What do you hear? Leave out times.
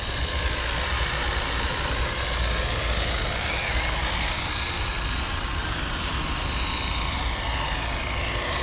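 Electric RC helicopter, an Ikarus Eco 7 in a Bell Jet Ranger body, flying circuits.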